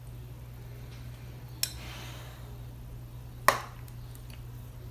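Metal spoon spreading tomato sauce over bread in an aluminium baking pan: two sharp clinks of the spoon against the dishes, about two seconds apart, the second louder and briefly ringing, with faint scraping after the first. A low steady hum lies underneath.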